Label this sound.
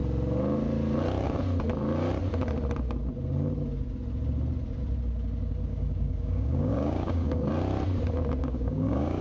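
car exhaust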